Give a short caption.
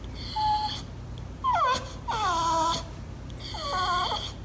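English bulldog whining in about six high-pitched cries, most falling in pitch. He wants his rope toy, which is stuck in a plastic bin.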